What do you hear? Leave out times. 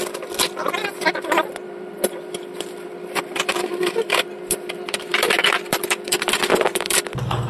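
Irregular clicks, taps and rattles of gaming-chair parts being handled and fitted together, hard plastic and metal knocking, over a faint steady hum.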